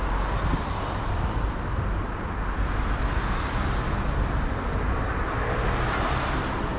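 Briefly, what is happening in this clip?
Car driving on the road.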